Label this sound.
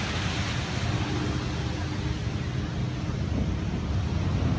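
ambient noise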